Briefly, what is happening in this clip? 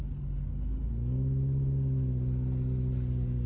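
Car engine and road noise heard from inside the cabin while driving.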